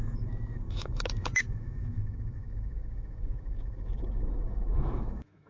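Steady low rumble of road and engine noise inside a moving car's cabin, with a quick run of four sharp clicks about half a second in. The rumble cuts off abruptly about five seconds in.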